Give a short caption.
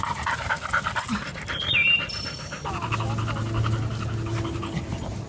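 A dog panting rapidly in quick short breaths.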